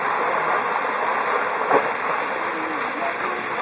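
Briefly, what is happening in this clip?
Geyser fountain's tall water jet shooting up and falling back, a steady rushing, splashing noise of falling water that stays even throughout.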